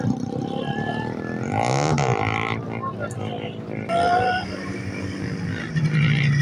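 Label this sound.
microlight aircraft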